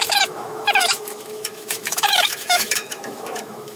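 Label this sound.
steel rule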